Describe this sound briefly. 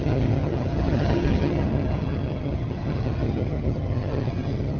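A long freight train's cars rolling past close by, wheels clicking and clattering over the rail joints without letup.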